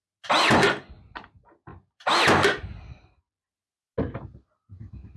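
Ryobi AirStrike cordless nailer firing twice, about a second and a half apart, driving nails through the glued wood pieces. A few lighter knocks follow near the end as the tool is put down and the wood is handled.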